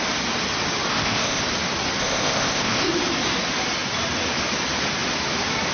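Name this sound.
marmoset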